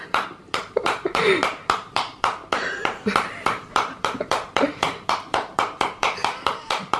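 A metal spoon beating steadily on the skin of a halved pomegranate, about four strikes a second, knocking the seeds loose into the hand and onto the plate.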